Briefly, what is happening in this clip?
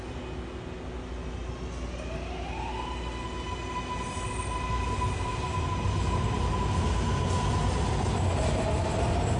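MARTA subway train pulling out of an underground station.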